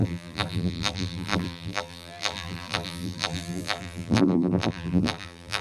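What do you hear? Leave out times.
Hammer striking steel over and over.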